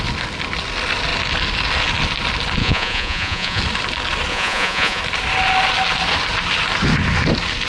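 Wind noise on the microphone and bicycle tyres crackling over a gravel path while riding a single-speed bike, a steady crackly rush throughout.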